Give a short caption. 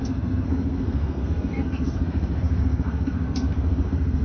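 Diesel passenger train running at speed, heard from inside the carriage: a steady rumble of the engine and wheels on the rails, with a constant hum.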